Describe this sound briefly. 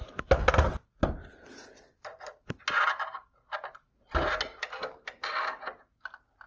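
Irregular clicking, scraping and clattering of plastic parts as a metal pick tool pries the bezel clips off a headlight projector unit and the unit is turned and handled, with a few heavier knocks.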